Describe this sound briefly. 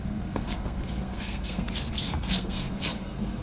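Soft, faint swishes of a wide, round-tipped gold taklon brush stroked across embossed watercolour card, laying down a wet ink wash.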